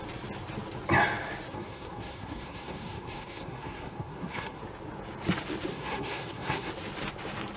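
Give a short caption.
Cloth rubbing up and down a bare metal air-rifle air cylinder, wiping it down with degreaser before bluing, in repeated short strokes.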